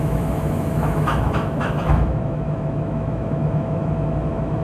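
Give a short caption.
Keisei 3500 series electric commuter train running, heard from inside the car: a steady rumble with a constant whine.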